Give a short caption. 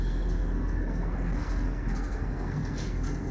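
Inside a 2002 Orion VII 40-foot CNG transit bus under way: the steady low drone of its natural-gas engine blends with road noise.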